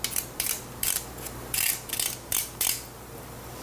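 Raw potato being grated by hand on a metal grater: a run of short scraping strokes, about eight in three seconds, then a pause.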